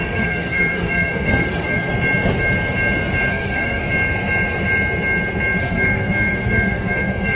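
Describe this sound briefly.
Two EMD GP38-2 diesel locomotives rumbling past at low speed.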